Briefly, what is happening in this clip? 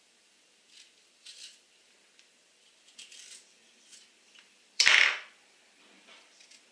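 Radish being shaved into thin slices with a potato peeler over a plastic cutting board: scattered small clicks and scrapes.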